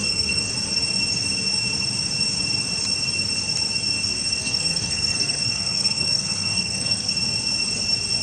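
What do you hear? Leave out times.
Insects droning outdoors in one steady, shrill, unbroken tone that does not change, over a low rumble.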